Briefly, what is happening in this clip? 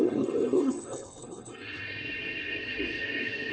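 Drilling machine running during a metal-drilling demonstration.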